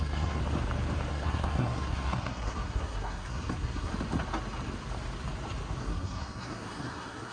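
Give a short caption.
Off-road SUV driving slowly along a dirt track: a low engine rumble with tyre and wind noise on an exterior-mounted microphone.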